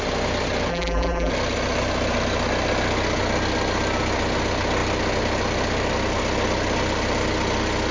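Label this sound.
excavator engine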